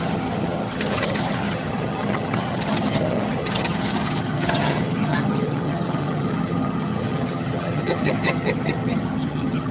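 Outboard boat engine idling with a steady low hum. Over it come short rustles and knocks of a fish bag and a plastic weigh basket being handled, mostly in the first half.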